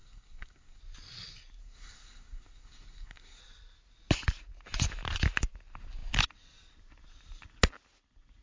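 Climbing a metal tower ladder, heard from a body-worn camera: light clicks and knocks of hands and shoes on the rungs over a low wind rumble. Midway comes a run of loud crackling bursts lasting about two seconds, and near the end there is one sharp knock.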